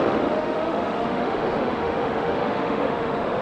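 New York City subway train running on a nearby track, a steady rumble of wheels on rail echoing through the underground station, with a sharp clack at the start.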